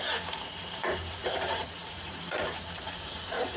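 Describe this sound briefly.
A steel spoon stirring boiled potato pieces through a thick green coriander-garlic paste in a frying pan.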